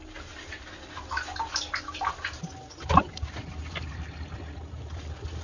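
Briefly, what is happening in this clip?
Shallow bathwater splashing and dribbling as hands lather a wet West Highland white terrier puppy in a bathtub.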